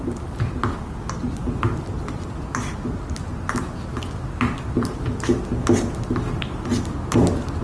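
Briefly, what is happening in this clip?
Wooden spatula working softened butter and chopped herbs in a stainless steel bowl: irregular clicks and taps of the spatula against the bowl, with soft squishing of the butter.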